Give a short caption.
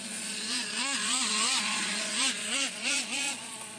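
Traxxas T-Maxx 3.3 RC truck's small nitro engine running at a steady high-pitched idle.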